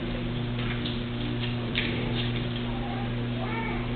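Steady electrical mains hum from the hall's sound system, with a few faint clicks around the middle and a faint voice near the end.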